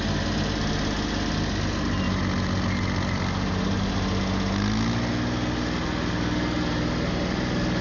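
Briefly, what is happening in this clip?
Case 235 compact tractor's diesel engine running as the tractor drives along.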